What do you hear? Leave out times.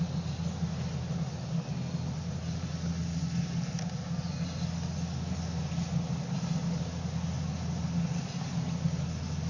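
Kubota DC70 combine harvester's diesel engine running steadily under load as the machine cuts rice: a constant low drone.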